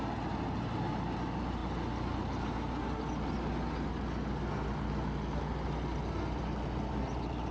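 Diesel engine of a concrete mixer truck running steadily at idle, a constant low rumble.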